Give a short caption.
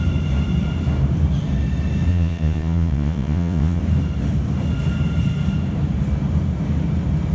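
MBTA Red Line subway train pulling out of an underground station: a loud, steady low rumble of the cars rolling along the platform, with faint high whining tones that come and go.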